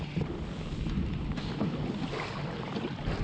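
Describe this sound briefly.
Wind buffeting the microphone, with small waves lapping against a kayak's hull and a few light clicks.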